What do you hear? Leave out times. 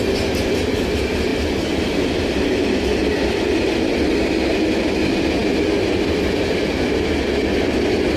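Freight train of open coal wagons rolling past, a steady noise of wheels on rail that stays even throughout.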